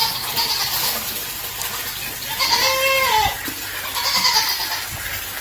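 Goat bleating several times, the loudest a drawn-out bleat about two and a half seconds in that rises and falls in pitch.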